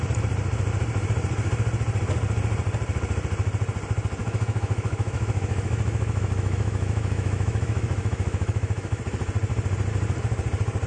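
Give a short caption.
Motorcycle engine idling steadily with an even low hum, freshly started at the first press on a healthy battery.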